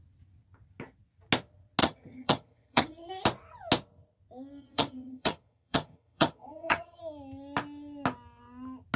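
Hard fruit pits being cracked open by repeated sharp blows, about two a second, with a drawn-out voice over the knocks.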